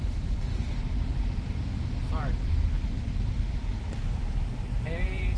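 Steady low rumble inside the cab of a running 2019 Ford Ranger, its engine and road noise heard from the interior.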